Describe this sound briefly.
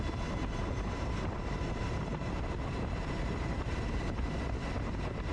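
UH-60 Black Hawk helicopter in cruise flight, heard from inside the cabin with the door open: steady rotor and twin-turboshaft noise with a constant high whine over a heavy rush of air.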